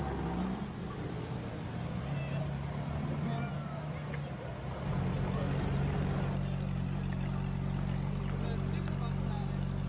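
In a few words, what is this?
sports car engine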